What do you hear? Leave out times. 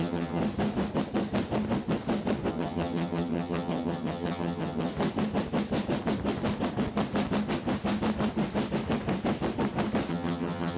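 LMS Black Five No. 45379, a two-cylinder 4-6-0 steam locomotive, working steadily under way: a fast, even stream of exhaust beats over a steady hum.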